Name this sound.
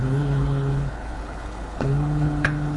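humming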